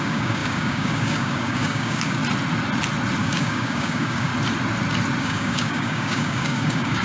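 Steady hiss of noodles and vegetables cooking in a skillet on the stove, with three sharp clicks from a wooden spatula stirring against the pan.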